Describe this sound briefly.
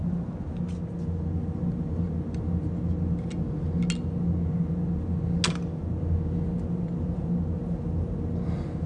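Light hammer taps on steel at the vise base.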